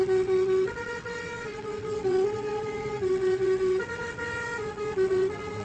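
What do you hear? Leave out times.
Indonesian bus 'telolet' Basuri multi-tone horn playing a loud stepped tune of held notes.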